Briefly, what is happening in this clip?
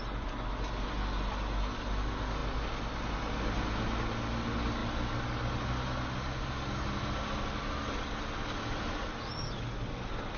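Nissan Diesel PF6TB engine of a Tadano GT550E truck crane running on the road, heard from inside the closed cab, its note shifting a few times, over a steady hum of road noise.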